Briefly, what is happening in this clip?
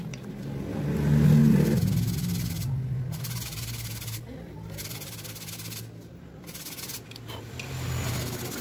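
A motor vehicle passing.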